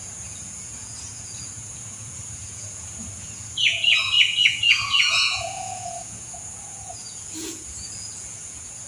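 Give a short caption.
Birds calling outdoors: scattered chirps and short low calls over a steady high-pitched whine.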